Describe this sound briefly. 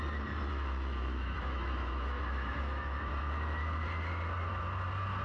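Vintage modified race car's V8 engine at racing speed on an oval, loud and continuous.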